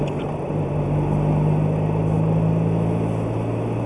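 Car engine and tyre noise heard from inside the cabin: a steady low engine hum over road rumble, growing a little louder in the middle as the car drives on.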